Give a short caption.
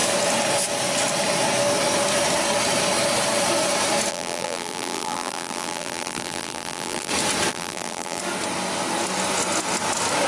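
Steady hiss of a large stall pot of noodle water at the boil, steaming, with noodles cooking in wire strainer baskets.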